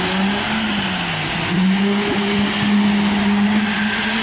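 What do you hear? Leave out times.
Diesel engine of a concrete pump truck running steadily.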